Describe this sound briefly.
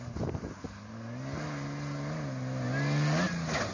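Toyota FJ Cruiser's 4.0 L V6 engine revving hard on a dirt track, rising and falling in pitch.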